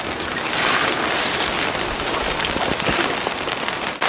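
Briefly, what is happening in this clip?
Small birds calling with a faint series of short, high, downward chirps.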